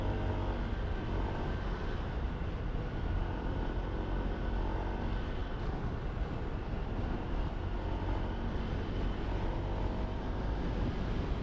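Riding a Honda SH150i scooter: its single-cylinder engine runs under a steady rush of road noise, and a pitched engine note stands out near the start and again near the end.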